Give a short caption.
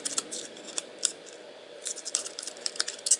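White cardstock parts of a paper model being handled and pressed together by hand: irregular light scratches, rustles and small taps of stiff paper.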